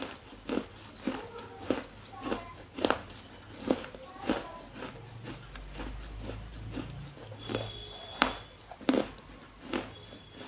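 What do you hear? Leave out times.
A person chewing food with the mouth close to the microphone.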